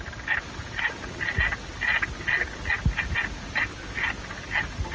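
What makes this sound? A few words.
turntable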